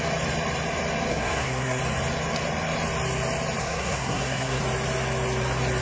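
Jinggong JG90Z wheeled excavator's diesel engine running steadily as it works the hydraulic boom and sugarcane grab, closing on and lifting a bundle of cane.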